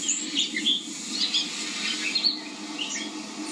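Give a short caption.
Songbirds chirping and calling in quick succession, played through a television's speakers, over a steady low hum.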